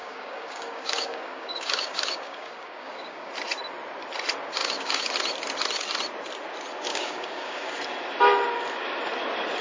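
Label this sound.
train horn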